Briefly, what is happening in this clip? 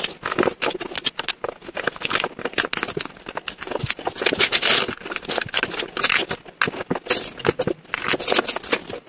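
A plastic bag of LEGO pieces is crinkled and torn open.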